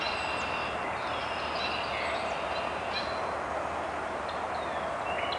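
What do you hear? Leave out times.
Outdoor woodland sound: small birds calling and singing over and over above a steady rushing noise.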